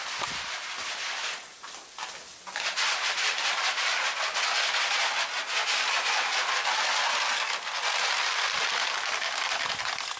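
A box of dry cat kibble being shaken, the kibble rattling in a dense, rapid rattle. It pauses briefly about one and a half seconds in, then starts again louder.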